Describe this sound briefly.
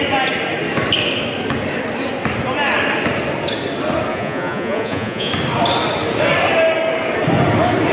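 Basketball dribbled on a hardwood gym floor amid crowd chatter echoing in a large gym.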